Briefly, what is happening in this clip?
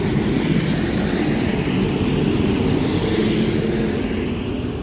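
An NMBS class 27 electric locomotive and its passenger carriages rolling past, the wheels and bogies giving a continuous rumble over the rails.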